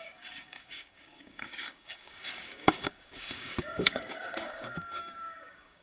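A rooster crowing in the background, one long crow held for over a second from about three and a half seconds in. Scattered sharp taps and rustles from a cardboard template being handled against the tractor's metal fender, the loudest tap about two and a half seconds in.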